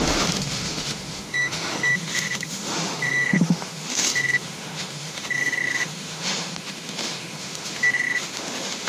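Metal detector (Garrett AT Pro International) giving short high beeps on one steady pitch, about eight at irregular intervals, two of them longer, signalling a metal target under the coil. Soft rustling and a few light knocks between the beeps.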